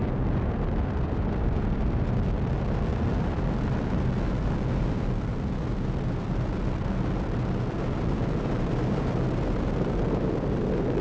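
Falcon 9 first stage with its nine Merlin engines at full thrust during ascent: a steady, loud, deep rushing rumble that holds even throughout.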